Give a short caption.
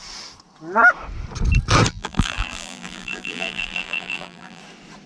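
Canada goose honks.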